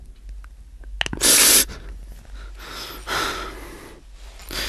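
A man crying: a few short, breathy sobs, the loudest about one and a half seconds in.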